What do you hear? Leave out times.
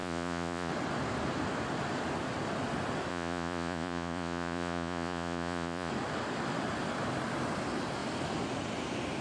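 Fast mountain river rushing over rocks in white water: a steady, unbroken rush of water.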